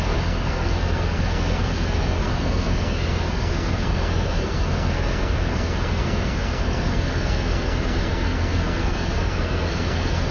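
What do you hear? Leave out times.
Metro D Line subway train running, a steady low rumble heard from inside the car.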